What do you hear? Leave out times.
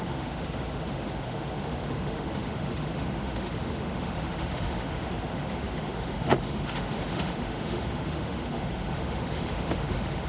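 Steady road and engine noise heard from inside a car driving on a snow-covered road.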